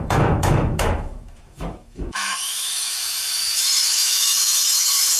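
Angle grinder cutting brick: a steady hissing grind that grows gradually louder from a little over two seconds in. Before it, a quick run of sharp knocks, about three a second, dies away after the first second.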